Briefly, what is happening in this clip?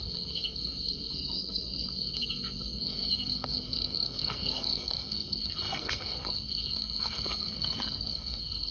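Night insects trilling steadily in a fast, pulsing chorus. Scattered light knocks and splashes come through as a fish trap is handled in shallow water.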